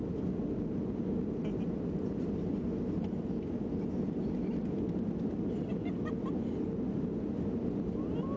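Steady, loud, low rushing drone of an airliner heard from inside the passenger cabin, unchanging throughout, with faint voices over it.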